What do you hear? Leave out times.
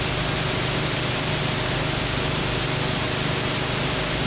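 Steady hiss with a faint low hum and no other sound: the empty noise floor of a transfer of silent cine film.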